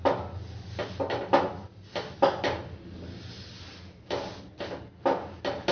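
A hand patting and pressing a roti on a hot iron tava to puff it up: a series of short, sharp slaps at irregular intervals, roughly one or two a second, over a steady low hum.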